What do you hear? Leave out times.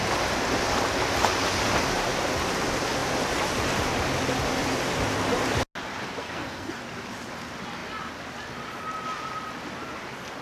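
Formula powerboats running at speed through choppy water: engine drone with hissing spray and waves, and wind on the microphone. It comes in four stretches split by abrupt cuts. The first is loudest, with a steady engine drone, and the last is quietest.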